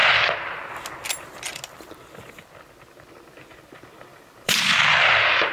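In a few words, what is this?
rifle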